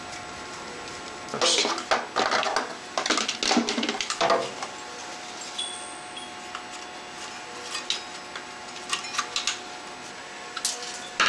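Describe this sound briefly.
Irregular knocks, clicks and clatter of parts and tools being handled while a thermoelectric wine cooler is worked on. The sounds come in clusters with short gaps.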